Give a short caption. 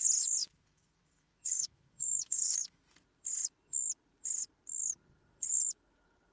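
European pied flycatcher nestlings begging in the nest with short, very high-pitched peeps.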